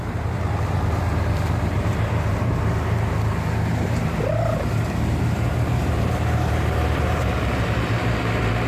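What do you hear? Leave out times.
Diesel tractor engines running under heavy load, towing a trolley piled high with sugarcane.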